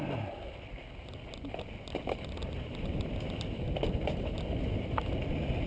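Mountain bike rolling over a rocky dirt trail: a low rumble with sharp knocks and rattles from the bike, getting a little louder after about two seconds.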